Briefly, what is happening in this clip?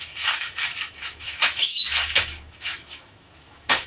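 Irregular crinkling, rustling and small clicks as a baby handles a cookie and the plastic toys on her walker tray.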